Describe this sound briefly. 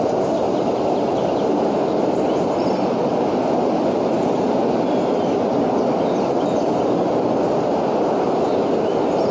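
A steady low rush of outdoor background noise.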